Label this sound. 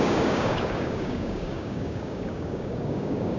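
ocean surf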